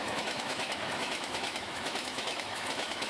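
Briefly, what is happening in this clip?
Indian Railways express train, hauled by a WAP-7 electric locomotive, passing close at high speed without stopping.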